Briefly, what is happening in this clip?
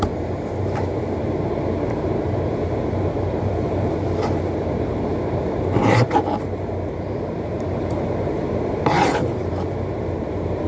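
Kitchen knife chopping garlic cloves on a cutting board.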